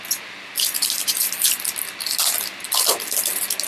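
Foil wrapper of a baseball card pack crinkling as it is handled and torn open: a dense run of irregular crackles starting about a second in.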